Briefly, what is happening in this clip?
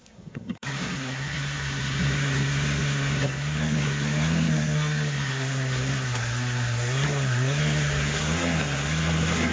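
Land Rover 4x4 engine running steadily at low revs, the pitch rising and falling slightly, over a hiss of noise.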